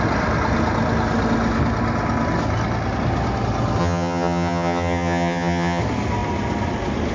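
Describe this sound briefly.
Bizon Z040 combine harvester running steadily.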